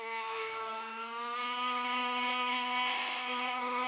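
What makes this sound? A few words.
model boat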